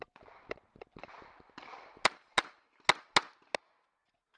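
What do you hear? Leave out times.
Glock 21 .45 ACP pistol fired in quick pairs, strings of shots following one another, heard from the shooter's position. Between strings come stretches of rushing noise.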